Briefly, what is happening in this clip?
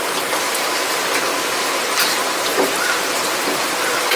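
Green onions frying in oil to make scallion oil.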